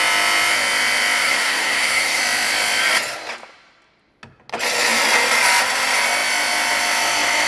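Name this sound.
circular saw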